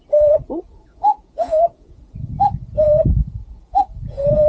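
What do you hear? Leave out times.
Common cuckoo calling its two-note "cuck-oo", a higher note falling to a lower one, repeated about a dozen times at an even pace.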